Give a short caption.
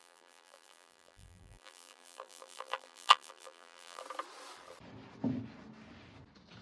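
Hand scuff-sanding a painted wooden dresser top with 400-grit sandpaper between paint coats.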